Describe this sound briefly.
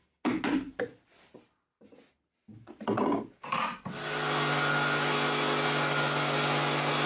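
Homemade drill press boring large holes through plywood: the motor runs steadily under load.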